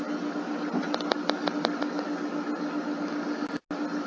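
Steady electrical hum with a low pitched tone, the background noise of the recording, with a quick run of about six light clicks between one and two seconds in. The sound cuts out for an instant near the end.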